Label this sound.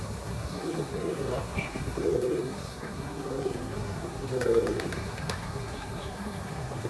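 pigeon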